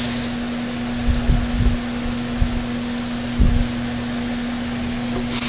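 Steady low hum with a fainter tone above it, broken by a few dull low thumps about one and a half seconds in and again near four seconds.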